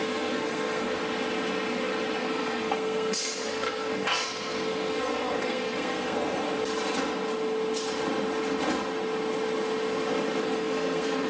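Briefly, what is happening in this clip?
Chang-I CI-VCB4-IVS veneer core builder line running.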